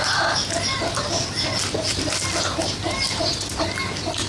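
Eating sounds: chewing on a mouthful of spicy seblak, with a metal utensil clicking and scraping in a styrofoam container. Under it runs a steady string of soft, short repeated sounds, a few each second.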